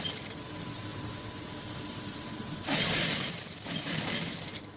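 JACK industrial sewing machine running, with two louder spells of stitching about three and four seconds in.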